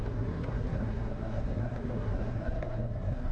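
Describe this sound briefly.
Steady rush of airflow in the cockpit of a Schleicher ASK 21 training glider in flight at about 55 knots, with a constant thin whistle running through it.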